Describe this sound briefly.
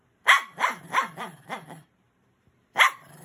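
Small long-haired dog 'talking'.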